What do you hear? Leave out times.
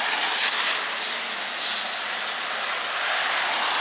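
Traffic on a rain-wet city street: a steady hiss.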